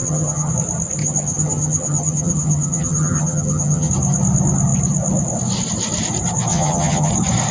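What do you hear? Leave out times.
Night insects trilling in one steady, high, unbroken note, with a low rumble and a few faint clicks.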